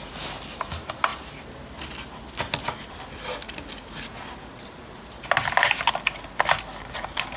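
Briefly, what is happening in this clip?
Hands handling a plastic compact 35mm film camera, a Minolta F10BF: scattered clicks, taps and light rubbing of its body and hinged film door.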